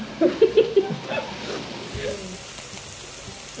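Food frying with a steady sizzle that sets in about two seconds in, after a few brief murmured words.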